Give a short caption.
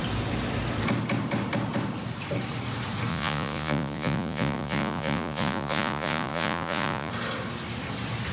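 Hammer driving metal cap nails through galvanized hardware cloth into the wooden coop frame.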